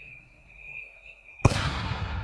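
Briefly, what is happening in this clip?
5-inch canister shells fired from a reloadable mortar tube.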